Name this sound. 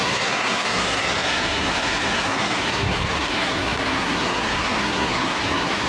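waterfall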